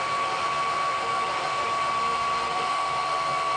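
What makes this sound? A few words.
vacuum cleaner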